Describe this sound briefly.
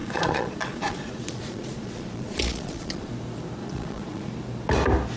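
Scattered knocks and taps of a kitchen knife cutting boiled tempeh on a wooden cutting board, and of the slices being handled and put into a glass bowl of marinade.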